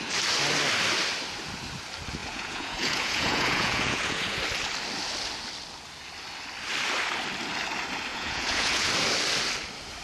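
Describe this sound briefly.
Small waves breaking and washing up onto a sandy shore.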